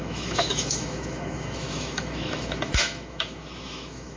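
A few light clicks and one sharp knock about three seconds in, followed by another click, over a quiet background.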